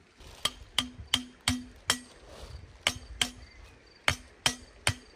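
Hammer driving tent pegs, struck in quick runs of about three blows a second with a couple of brief pauses, each blow leaving a short ring.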